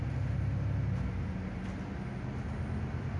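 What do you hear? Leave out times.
Stagecoach Gold bus engine and drivetrain heard from inside the passenger cabin while under way: a heavy, steady low rumble with a whine that slowly rises in pitch as the bus picks up speed.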